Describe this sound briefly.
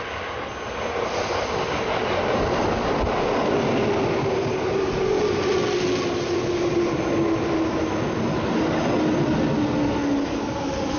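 Tobu 9000 series armature-chopper electric train pulling into the platform and braking past the camera. Its wheels rumble, and a whine falls slowly in pitch as it slows.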